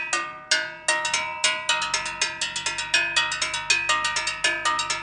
Plaza Echaurren - Gas Seller Percussion
Gas Seller are doing percussion at the back of the truck to announce he is passing by.
Recorded by a MS Schoeps CCM41+CCM8
Región de Valparaíso, Chile, December 2015